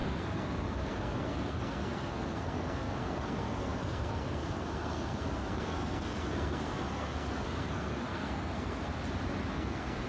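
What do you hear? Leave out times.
Ocean surf washing over a rocky reef, heard as a steady, even rush of sea noise.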